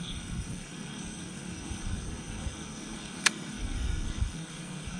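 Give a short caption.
Outdoor ambience on a small fishing boat.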